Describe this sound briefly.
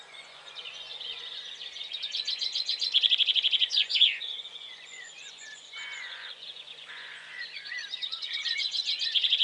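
A bird singing.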